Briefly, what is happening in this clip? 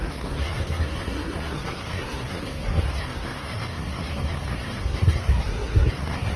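Steady rain pouring down.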